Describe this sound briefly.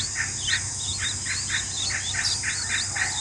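Nestling songbirds begging.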